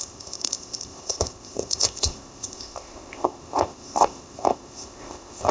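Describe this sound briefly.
Eurasian eagle-owl tearing at and eating a raw quail: an irregular run of sharp crunches, wet tearing and beak clicks on meat and bone.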